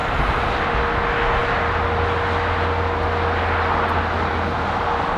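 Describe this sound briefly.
Four-engine Boeing 747's jet engines on landing approach: a steady rush of jet noise with a thin steady whine running through it.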